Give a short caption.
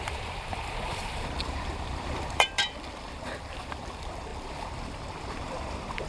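Steady rushing of river water in light drizzle, under a low rumble, with scattered small ticks.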